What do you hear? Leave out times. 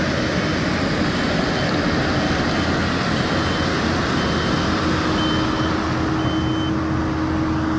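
Kubota SVL95 compact track loader running steadily with its diesel engine at working revs.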